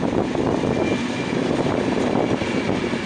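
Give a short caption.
Corail passenger coaches rolling past, their wheels clacking over the rail joints.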